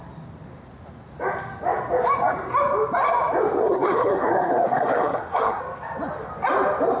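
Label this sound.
dog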